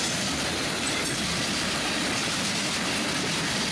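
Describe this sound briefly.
Freight cars of a passing CSX mixed freight (covered hoppers, tank cars, a centerbeam flatcar and gondolas) rolling by at close range. Their steel wheels make a steady loud rumble and clickety-clack on the rails.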